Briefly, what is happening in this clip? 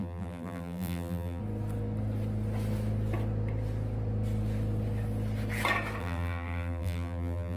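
Small clicks and knocks of plastic packing shims being picked over and a spirit level handled against an aluminium glazing channel.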